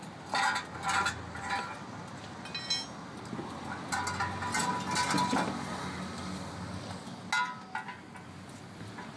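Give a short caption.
Metal clinking and rattling of a steel wheel clamp being handled and worked off a car wheel. The clinks come in a few separate clusters, some with a short ring.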